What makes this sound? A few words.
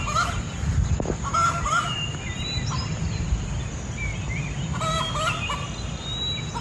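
chicken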